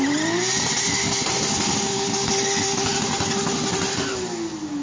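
An engine revving up, held at steady high revs for about three and a half seconds, then easing back down near the end, with a crackly rasp throughout.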